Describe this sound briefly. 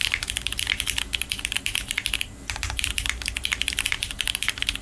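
Custom Vast60 60% mechanical keyboard being typed on steadily and fast: lubed and filmed Hyperglide Cherry MX Brown tactile switches on a polycarbonate plate, under GMK doubleshot keycaps.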